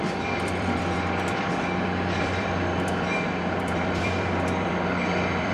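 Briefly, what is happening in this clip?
Caltrain diesel-hauled push-pull passenger train rolling past, with the locomotive pushing at the rear.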